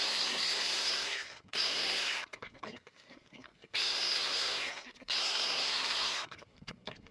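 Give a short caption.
A jobsite table saw running and cutting through wood in four stretches, each a steady high motor whine over blade noise that starts and stops abruptly. Lighter knocks and clatter of wood being handled follow.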